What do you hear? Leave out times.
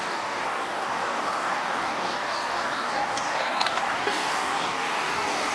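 Small birds chirping in short scattered calls over a steady background hiss.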